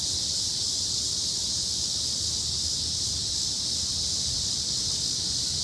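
Steady high-pitched insect chorus, an even hiss that never breaks, over a faint low outdoor rumble.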